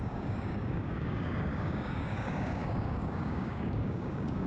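Twin PW150A turboprop engines and propellers of a Bombardier Dash 8 Q400 running at taxi power as it turns onto the runway: a steady propeller drone, with wind buffeting the microphone.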